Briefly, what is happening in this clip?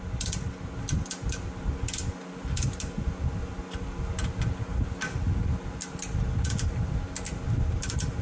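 Torque wrench ratcheting on skid-plate bolts, with many irregular sharp clicks as the bolts are run down and tightened. A steady mechanical hum runs underneath.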